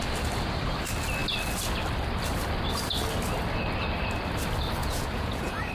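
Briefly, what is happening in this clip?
Footsteps on dry, stony ground through brush, heard as a few sharp clicks.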